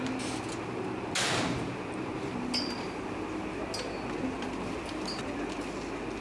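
A metal school locker door shutting once, sudden and loud, about one and a half seconds in, over a steady low hum.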